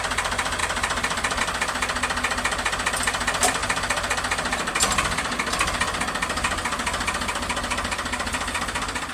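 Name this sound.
tractor engine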